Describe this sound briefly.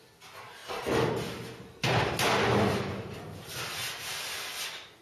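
Mallet striking a steel repair panel on a Ford Cortina Mk3's front end, knocking it into line. A few spaced blows come first.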